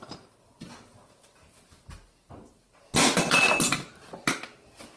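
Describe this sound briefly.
A plastic toothbrush clattering on a bathroom vanity countertop after being flipped.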